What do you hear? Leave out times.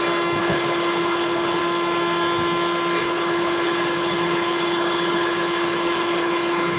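A woodworking planer runs with a steady hum as wooden strips are fed through it.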